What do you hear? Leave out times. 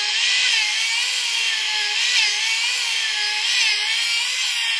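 Electric plunge router running at full speed while it is pushed along a wooden strip, routing it. The high whine holds steady but wavers slightly in pitch as the cutting load changes.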